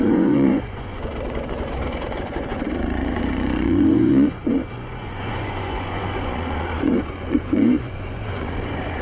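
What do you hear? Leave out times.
2023 KTM 300 EXC's two-stroke single-cylinder engine under a trail ride.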